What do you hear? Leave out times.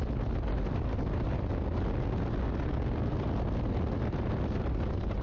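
Steady rush of wind buffeting the microphone of a bass boat running at about 77 mph, mixed with the drone of its outboard motor underneath.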